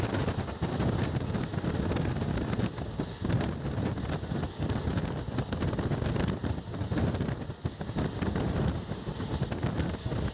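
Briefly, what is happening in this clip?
Moving passenger train heard from an open coach door, with heavy wind buffeting the microphone over the coach's steady running noise on the rails.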